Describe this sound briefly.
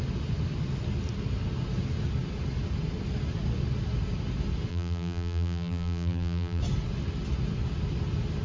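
Airliner cabin noise on the ground: a steady low rumble of the jet engines at idle and the cabin air, holding at an even level.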